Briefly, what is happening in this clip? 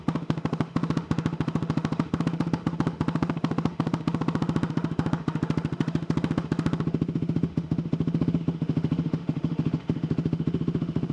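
2001 Yamaha YZ426F's 426 cc four-stroke single-cylinder engine idling steadily while it warms up after a cold start.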